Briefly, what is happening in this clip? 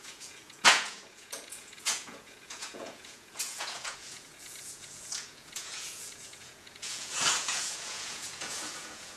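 Scattered knocks, clicks and rustles of someone moving about and handling things in a small room.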